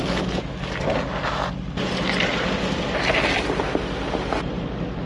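Mercedes G-Class engine running at a slow crawl with a steady low hum, as its tyres roll and crackle over dry fallen leaves and rocks. The sound changes abruptly twice, as separate short shots follow one another.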